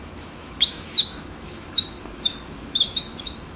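Dry-erase marker squeaking on a whiteboard as strokes are drawn. A short scrape comes about half a second in, then several brief high squeaks with the following strokes.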